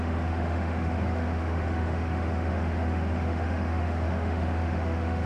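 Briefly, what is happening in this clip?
Steady cabin drone of a light touring aircraft in cruise: engine and propeller hum that holds level throughout.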